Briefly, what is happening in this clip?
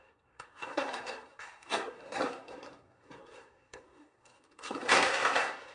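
Clattering and rustling of objects being handled and set down, in a string of bursts with small clicks between.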